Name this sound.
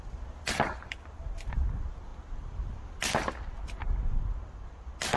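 air pistol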